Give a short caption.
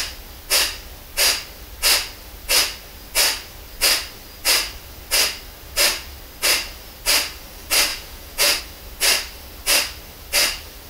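Kapalabhati yogic breathing.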